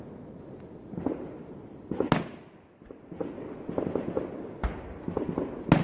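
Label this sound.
fireworks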